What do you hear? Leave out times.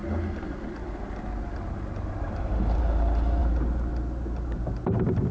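Sharp knocks and clunks from a crash-damaged Skoda Fabia bonnet being forced up and opened by hand.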